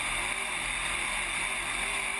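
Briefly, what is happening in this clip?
Race car engine heard from inside the cockpit at racing speed, its pitch climbing and falling over and over as the driver gets on and off the throttle around the track, over a constant rush of wind and road noise.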